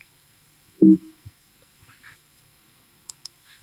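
Mostly quiet room tone, broken about a second in by a brief voiced murmur, then a few faint computer-mouse clicks near the end as the slides are being advanced.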